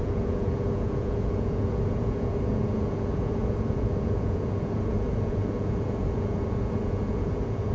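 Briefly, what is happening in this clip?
Car driving steadily through a road tunnel, heard from inside the cabin: an even drone of engine and tyre noise with a few constant hums, unchanging throughout.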